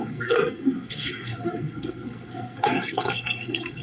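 A plastic juice jug and plastic cup set down on a countertop: two sharp knocks about half a second apart, then small handling clicks and drips, and another knock a little before the end. Right at the end, sparkling water from a can begins pouring and fizzing into the cup.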